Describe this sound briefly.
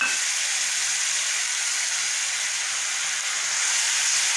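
Wet onion-garlic paste sizzling in hot mustard oil in a steel pan as it is stirred with a slotted spatula.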